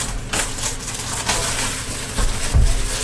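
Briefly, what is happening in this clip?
Plastic shrink wrap being torn and crinkled off a cardboard trading-card box.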